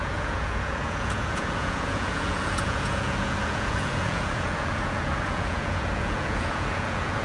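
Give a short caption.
Road noise from inside a car driving through a road tunnel.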